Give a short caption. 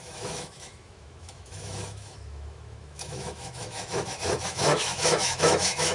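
Japanese dozuki pull saw cutting by hand through a length of dimension lumber.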